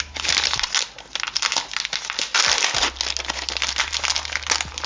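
A Milka Oreo chocolate bar's wrapper being torn open and crinkled by hand, in a dense run of crackling rustles.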